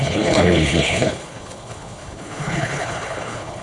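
A person snoring: one snore over the first second or so, then a fainter second snore a little past the middle.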